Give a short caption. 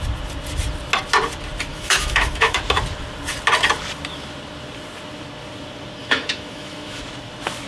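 A small brush scrubbing dust out of the inside of a PC case, bristles rubbing on the metal and plastic parts in short, irregular scraping strokes.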